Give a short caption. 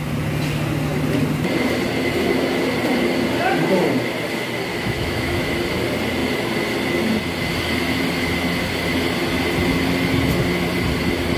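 Steady whir of electric fans running.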